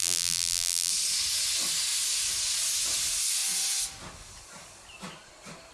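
Steam locomotive made up as Thomas the Tank Engine blowing off a loud, steady hiss of steam from its cylinder drain cocks, which cuts off suddenly about three and a half seconds in. Short regular beats follow, about two a second.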